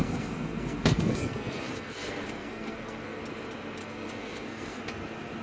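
Tractor engine heard from inside the cab, running steadily, with one sharp clunk about a second in.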